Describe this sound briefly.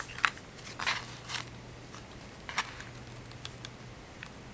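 Chipboard and paper being handled, folded and pressed down on a cutting mat: scattered rustles and light taps.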